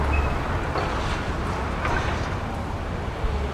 wind and the tree, Small pier, The distance the sound of house demolition
Zoom H6 + Rode NT4